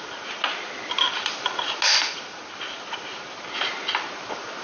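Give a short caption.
Small irregular clicks and rattles of an Allen key and hardware against 3D-printed plastic and acrylic parts while an M4 bolt is turned into a nylon lock nut.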